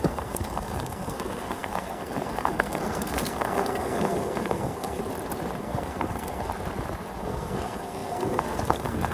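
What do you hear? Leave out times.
Bicycle riding: tyres rolling over a rough surface with wind buffeting the microphone, and scattered clicks and rattles throughout.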